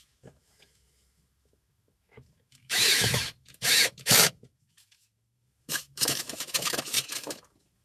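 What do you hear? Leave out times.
Cordless screwdriver run in a series of short bursts with pauses between, driving the screws that hold the car's interior trim back in place after a tweeter install.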